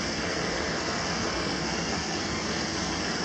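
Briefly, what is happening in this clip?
Storm-force typhoon wind and heavy driving rain blowing steadily past high-rise tower blocks, the wind funnelled between the buildings.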